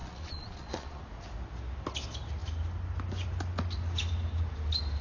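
Tennis racket striking the ball on a serve: one sharp pop about a second in, followed by several fainter knocks of the rally. A steady low rumble runs underneath.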